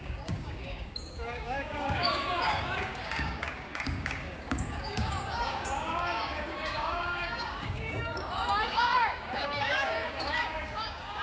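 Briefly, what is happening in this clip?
Basketball game sounds on a hardwood gym floor: a basketball bouncing, sneakers squeaking in short rising and falling chirps, and players and spectators calling out.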